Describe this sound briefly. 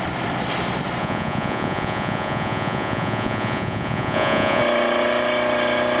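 Bucyrus-Erie 20-H excavator's Detroit Diesel 4-71 two-stroke engine running steadily as the machine digs and loads.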